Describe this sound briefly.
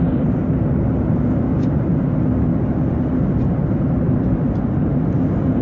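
Steady cabin noise inside a Boeing 737-8 MAX airliner: an even low rumble of engines and rushing air with a faint hum, and a few faint ticks.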